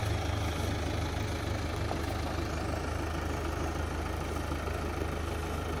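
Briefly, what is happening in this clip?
John Deere 5525 orchard tractor's three-cylinder diesel engine running steadily near idle.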